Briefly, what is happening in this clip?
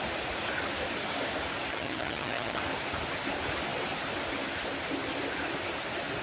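Tropical rain falling steadily, an even, dense hiss of water.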